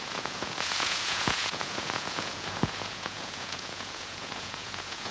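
A dense crackling hiss full of sharp clicks, like rain or static, over a faint low hum. It swells about half a second in and cuts off suddenly near the end.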